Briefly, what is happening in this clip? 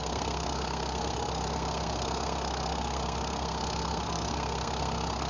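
Kubota BX23s compact tractor's diesel engine running low and steady.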